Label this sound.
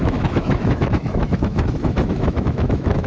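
wind noise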